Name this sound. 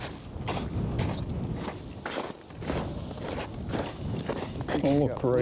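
footsteps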